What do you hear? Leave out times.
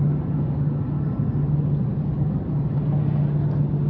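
Cabin noise of the Jakarta–Bandung high-speed train running: a steady low hum under an even rushing noise.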